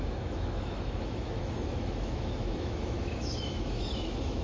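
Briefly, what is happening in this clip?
Low, steady rumble of a distant Alsthom diesel-electric locomotive, growing slowly louder as it approaches.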